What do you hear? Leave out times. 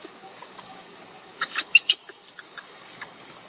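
Steady high-pitched drone of insects in the undergrowth.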